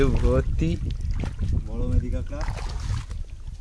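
A man talking in short phrases over a steady low rumble of wind on the microphone.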